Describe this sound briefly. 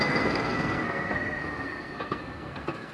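BR Class 14 diesel-hydraulic shunter D9516 hauling a coach past, with engine rumble and a steady high whine.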